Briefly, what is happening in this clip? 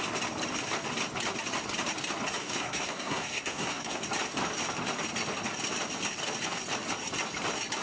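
Excavator-mounted hydraulic drum cutter grinding into cracked rock: a dense, continuous clatter of its picks chipping stone over the excavator's running engine.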